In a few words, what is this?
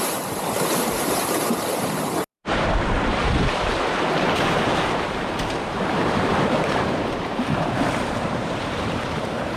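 waves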